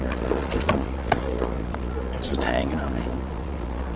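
Low, murmured speech close to a podium microphone, with a few sharp clicks about a second in and a steady low hum underneath.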